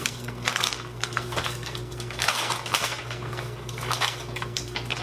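Dog-treat packaging being handled, with rapid, irregular crinkling and clicking throughout.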